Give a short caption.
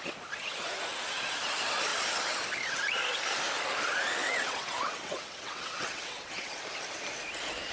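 Electric 1/5-scale RC buggies racing on a dirt track: motor whine rising and falling with the throttle over a steady hiss of tyres on loose dirt.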